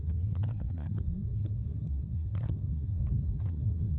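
Atlas V rocket in powered ascent: a steady low rumble from its RD-180 first-stage engine and solid rocket booster, broken by many irregular sharp crackles.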